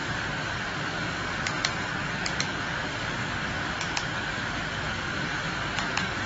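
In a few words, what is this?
remote control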